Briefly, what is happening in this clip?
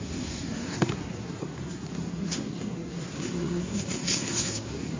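Plastic wrapping and cardboard packaging rustling and scraping as parts are unpacked by hand.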